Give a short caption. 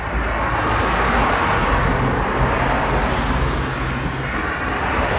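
Road traffic going by: a steady rush of tyre and engine noise that eases and swells again.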